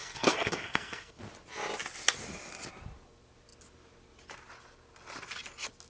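Handling noises on a wooden workbench: paper rustling and a few light clicks and knocks as small parts are shifted about, busier in the first half and quieter after.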